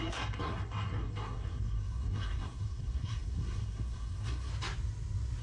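Steady low rumble of a Burnham gas-fired atmospheric boiler running, with a few sharp clicks and knocks as a draft gauge tube is handled against the galvanized flue pipe.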